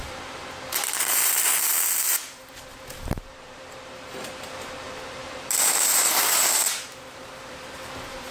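Wire-feed welder laying two tack welds on a steel jig: a crackling sizzle lasting about a second and a half, then a second one of about a second. A sharp knock comes between the two welds.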